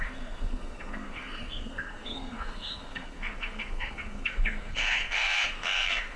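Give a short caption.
African paradise flycatcher scolding: five bouts of harsh, rasping notes repeated rapidly.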